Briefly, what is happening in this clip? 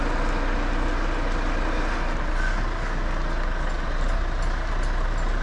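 Semi-truck's diesel engine running steadily while the rig is manoeuvred at low speed onto a loading dock.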